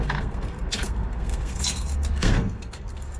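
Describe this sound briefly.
Keys jangling and metal clicks and knocks as a wheel loader's cab door and padlock are handled, over the steady low run of a diesel engine.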